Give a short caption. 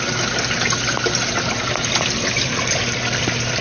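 Small pond fountain splashing steadily, its jet of water falling back onto the pond surface.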